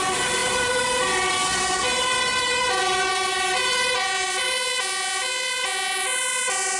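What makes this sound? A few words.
siren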